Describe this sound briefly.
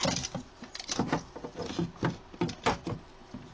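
Irregular clicks, knocks and rattles of hands fitting a replacement LCD screen and its ribbon cable into the plastic and metal frame of a resin 3D printer, with a few sharper knocks among them.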